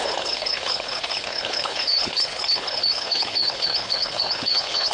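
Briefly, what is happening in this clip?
Night ambience at a waterhole.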